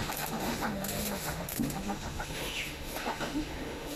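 Knife scraping scales off a mrigal carp in short strokes, the sharpest about two seconds in, with a hen clucking.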